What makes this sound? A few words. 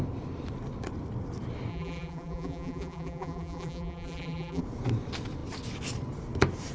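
card pack wrapper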